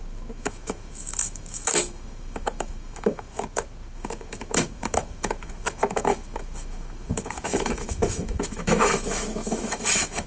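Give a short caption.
Hands handling the plastic shell of a Deko DNS 550E welding helmet: scattered rubbing, scraping and light knocking on the plastic.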